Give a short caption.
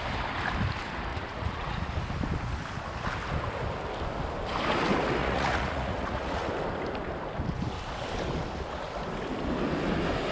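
Small waves washing onto a sandy shore, with wind buffeting the microphone in a steady low rumble.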